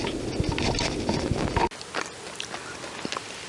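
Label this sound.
snack wrapper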